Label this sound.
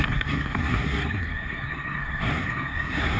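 wind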